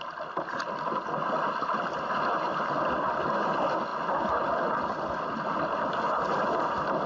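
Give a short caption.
Steady rush and splash of water along a canoe polo kayak's hull and from its paddle blades as it is paddled along.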